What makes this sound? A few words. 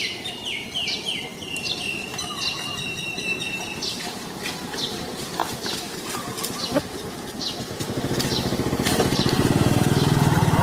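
bird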